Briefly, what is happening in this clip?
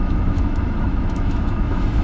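Steady low rumble of a parked car idling, heard from inside the cabin.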